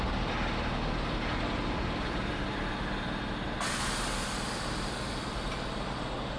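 Electric multiple unit rumbling slowly to a stop. About three and a half seconds in, a sudden loud hiss of air bursts out and slowly fades: the train's air brakes exhausting as it halts.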